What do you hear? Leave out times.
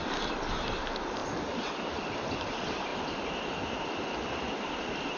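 Steady rush of river water running over a shallow riffle.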